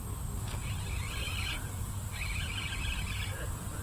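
An insect buzzing in two high, rasping bursts, each about a second long, over a low steady rumble.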